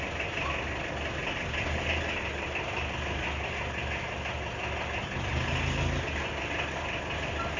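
Mitsubishi Adventure's engine running at idle with a steady low hum, swelling briefly about five seconds in.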